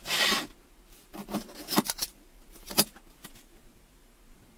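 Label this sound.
sandblaster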